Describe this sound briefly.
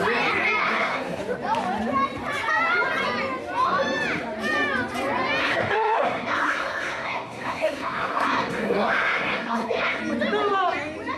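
A crowd of children at play, many high voices shouting and chattering over one another without a break.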